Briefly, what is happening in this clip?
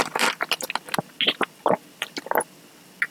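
A man drinking from a plastic water bottle: a run of faint swallowing and mouth clicks.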